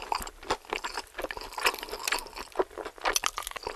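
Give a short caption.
Close-miked crunching and chewing of crispy Jollibee Chickenjoy fried chicken: the breaded skin crackles with each bite and chew.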